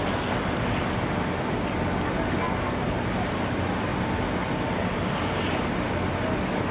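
Steady wind on the microphone and water noise, with a low, steady engine drone beneath, in a harbour where a large container ship is being berthed.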